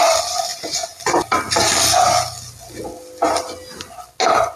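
Wooden spatula stirring moong dal and rice being roasted in ghee, scraping them around the bottom of a stainless steel pressure cooker pot in about five separate strokes with short pauses between, the steel ringing faintly with each one.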